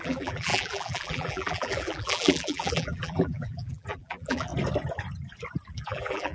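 Sea water lapping and trickling against the hull of a small fishing boat, in irregular small splashes.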